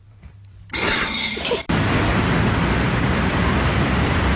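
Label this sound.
surf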